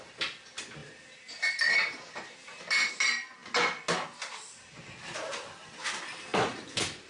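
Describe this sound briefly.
Kitchen storage being rummaged: a pantry cupboard handled, with glass jars and bottles clinking against each other on the shelves.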